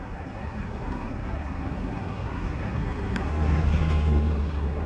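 Heavy diesel engine of a mobile crane running, with its deep hum swelling louder for about a second past the middle, as it stands ready to lift a concrete bridge girder. A single faint click a little after three seconds.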